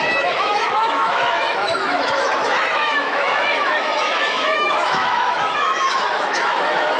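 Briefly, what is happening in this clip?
Crowd chatter echoing through a gymnasium during a basketball game, with a basketball being dribbled on the hardwood court.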